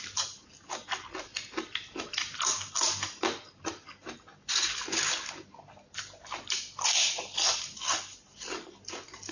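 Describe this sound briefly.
Close-miked chewing of handfuls of curry-soaked pulao rice eaten by hand: an irregular run of short mouth clicks and smacks.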